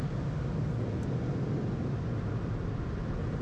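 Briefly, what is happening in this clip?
Automatic conveyor tunnel car wash heard from inside the car: a loud, steady rushing rumble from its water jets and machinery.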